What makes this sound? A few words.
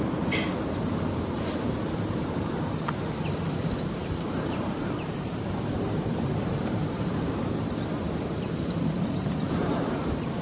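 outdoor ambience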